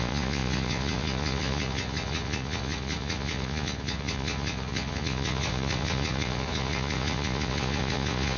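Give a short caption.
A small engine-like motor running steadily with a fast, even pulse, working under load as the toy tractor pulls the loaded miniature truck.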